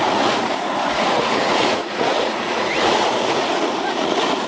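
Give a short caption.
Snowboard sliding down a snowy trail: a steady hiss and scrape of the board's base and edges on the snow, with wind buffeting the helmet-mounted microphone.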